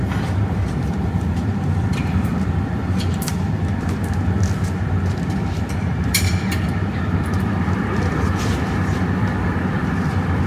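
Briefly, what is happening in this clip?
Steady rushing roar of a gas-fired glory hole furnace, with scattered sharp clicks and taps from the iron punty rod being worked on its rest.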